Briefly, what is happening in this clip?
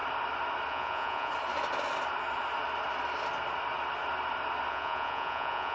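CB radio receiver tuned to about 27.18 MHz in the 11-metre band, putting out steady static hiss, with faint, unintelligible voice fragments now and then coming through the noise.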